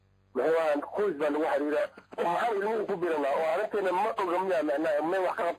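A person's voice talking in continuous phrases after a brief pause at the start, with a thin, radio-like sound.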